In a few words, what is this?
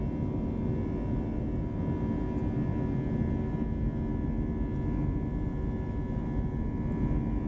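jet engine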